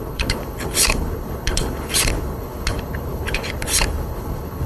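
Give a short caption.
A metal file drawn in short strokes along the cutting blade of anvil-type hand pruning shears, sharpening the edge along its contour.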